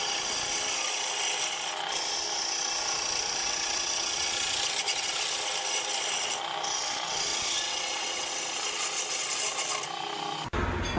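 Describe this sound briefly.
A turning tool scraping into reddish hardwood spinning on a wood lathe.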